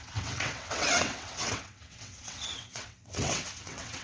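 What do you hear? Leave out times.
Clear plastic stretch wrap crinkling and tearing in irregular bursts as it is slit with a box cutter and pulled off a cardboard parcel.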